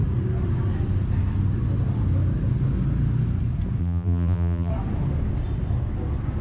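Steady low rumble of street traffic, with faint background chatter of voices.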